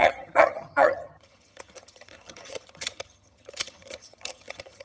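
A French bulldog barks three times in quick succession. Then a French bulldog puppy licks and nibbles at a plastic drink cup's lid, making scattered crinkling and clicking of plastic.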